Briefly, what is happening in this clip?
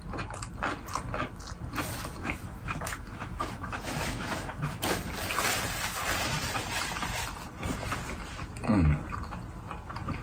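Close-miked eating of extra-crispy battered fried fish and butterfly shrimp: repeated crisp bites and crunches with chewing throughout.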